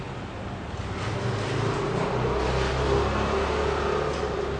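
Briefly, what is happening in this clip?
Stainless steel pots and containers clinking and clanking as they are set down on a cabinet shelf.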